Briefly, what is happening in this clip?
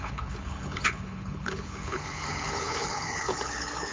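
Hard plastic clicks and a sharp knock as a toy tractor's front loader tips a plastic round bale into a plastic trailer, over a steady low rumble.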